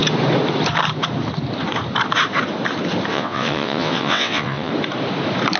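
A small cardboard box of fire-starter matches is slid open and handled, giving scattered light clicks and scrapes over steady outdoor noise.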